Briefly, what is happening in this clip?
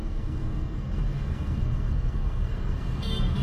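Steady road and traffic noise from a car driving through city streets, with a heavy low rumble of wind on the microphone.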